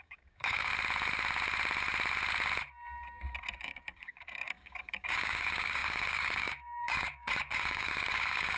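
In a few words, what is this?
airsoft gun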